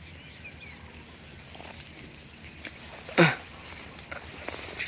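Steady high-pitched insect buzz, with one brief, loud falling sound about three seconds in.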